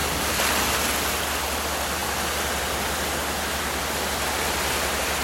五結鄉季新村, Yilan County - Sound of the waves
Hot weather, In the beach, Sound of the waves, There are boats on the distant sea
Zoom H6 MS+ Rode NT4